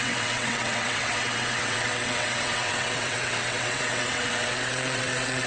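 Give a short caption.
Simson Star moped's single-cylinder two-stroke engine held at high revs during a burnout, the rear tyre spinning on the spot.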